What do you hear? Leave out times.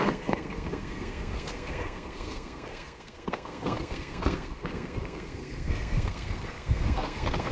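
Mountain bike riding down a dirt singletrack: steady tyre noise on the trail with many short knocks and rattles from the bike over bumps, and wind rumbling on the microphone.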